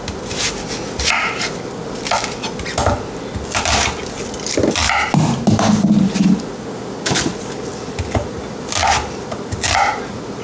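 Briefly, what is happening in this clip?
Chef's knife cutting a whole onion on a wooden cutting board: irregular knocks and scrapes of the blade against the wood.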